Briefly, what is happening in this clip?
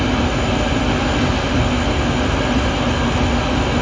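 Chinese CO2 laser cutter running an engraving job.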